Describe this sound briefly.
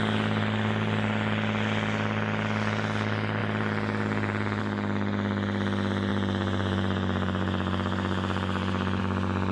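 John Deere 8530's six-cylinder diesel pulling hard under full load against a tractor-pulling sled, with a thin whine that slowly falls in pitch.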